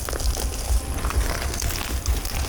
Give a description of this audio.
Bestensee, Saturday summer evening, walking around Thälmannstr, (Sony PCM D50, Primo EM172)